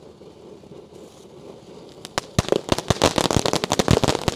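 Sky Pioneer 'Jungle Cruise' firework fountain spraying with a faint hiss, then a little over two seconds in it breaks into loud, dense, rapid crackling as its crackling stars go off.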